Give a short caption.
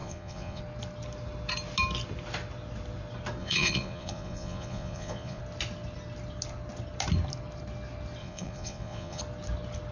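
Spoon clinking and knocking now and then against the plate and glass bowl while masala marinade is spread over a raw whole chicken.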